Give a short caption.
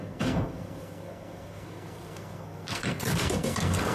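Passenger door of an APm 61 first-class EC coach opening after its green push button is pressed.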